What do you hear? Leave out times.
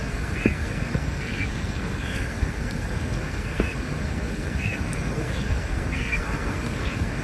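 Small waves lapping on a rocky lakeshore, faint.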